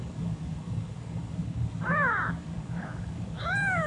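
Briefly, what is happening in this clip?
Week-old kittens mewing.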